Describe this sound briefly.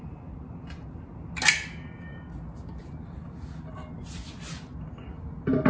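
Caulking gun being worked while laying silicone sealant along a wheel seam.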